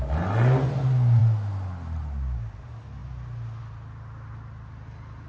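2024 BMW X1 M35i's turbocharged 2.0-litre four-cylinder, its exhaust resonator cut out, revved once: the pitch climbs for about a second and a half, falls back, and the engine settles to a steady idle for the last few seconds.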